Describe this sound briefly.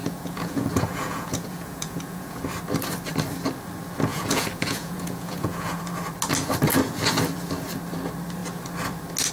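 Craft knife cutting through layered poster board on a cutting mat: irregular sharp clicks and scratches as the blade scores and snaps through the board, over a faint steady low hum.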